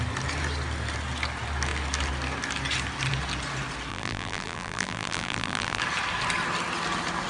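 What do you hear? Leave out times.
H0-scale model train running on the layout's track.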